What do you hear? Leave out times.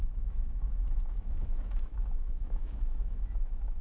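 Steady low rumble of a vehicle driving slowly along a gravel road: engine and tyre noise.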